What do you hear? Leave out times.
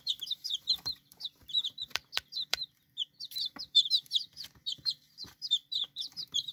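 A group of young chickens peeping constantly, quick high chirps in clusters, with scattered sharp taps and a low steady hum beneath.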